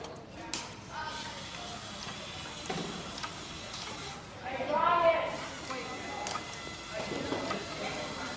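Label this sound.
classroom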